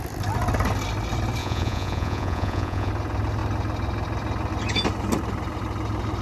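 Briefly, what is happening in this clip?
Swaraj 735 XT tractor's three-cylinder diesel engine running under load as the tractor, stuck in sand, strains to pull a hitched trailer.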